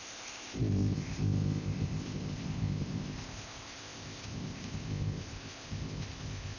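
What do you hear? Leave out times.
Heavy rain pouring steadily.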